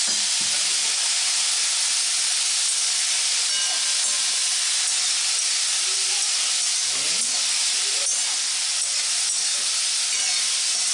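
Water poured into a hot kadai of fried, spiced potato cubes, sizzling and boiling off in a loud, steady hiss.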